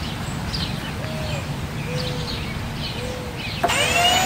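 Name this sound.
cordless drill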